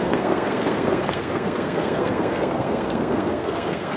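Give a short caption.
Choppy sea water washing and lapping steadily, with some wind.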